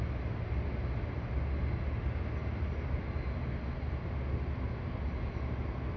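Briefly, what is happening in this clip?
Steady low engine drone of the passing lake freighter.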